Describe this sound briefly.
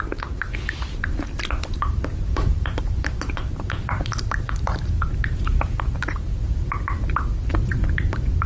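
Wet mouth clicks and lip smacks from words mouthed without voice right at a furry-windscreened microphone, a dense, irregular patter of small clicks.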